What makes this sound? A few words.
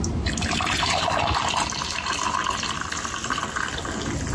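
pouring liquid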